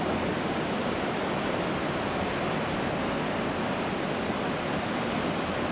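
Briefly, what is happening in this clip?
Ocean surf breaking along the beach, heard as a steady, even rush of water.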